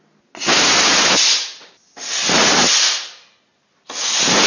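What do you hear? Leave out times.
Homemade potassium-nitrate sugar-propellant end-burner rocket motors firing: a loud, steady rushing hiss in several separate bursts that cut off sharply.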